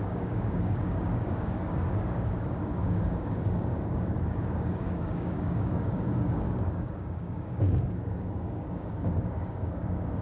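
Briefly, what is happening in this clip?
Steady road and engine drone heard inside a car cruising at highway speed.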